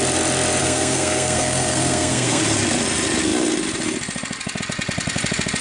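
Small plate compactor's engine running steadily at speed, then throttled down about two and a half seconds in to a slow, rhythmic idle.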